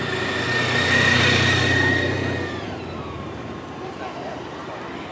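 Police motorcycle riding past close by: a low engine hum with a steady high whine, loudest about a second in, then dropping in pitch and fading away about two and a half seconds in.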